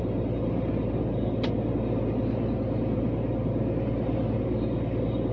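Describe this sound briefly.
Camper van driving at a steady speed: a constant rumble of engine and road noise.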